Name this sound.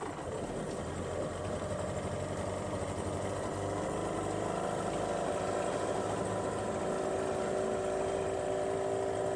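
outboard motor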